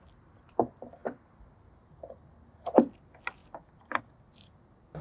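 A few light clicks and knocks, the loudest about two and a half seconds in, as the stainless steel pole of an LED all-around navigation light is handled and seated into its plastic deck base.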